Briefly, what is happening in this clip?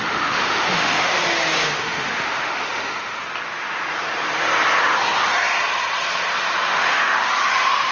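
Alpina BMW E39 sedan driving past at speed several times, its engine note rising and falling as it accelerates and lifts through the corners.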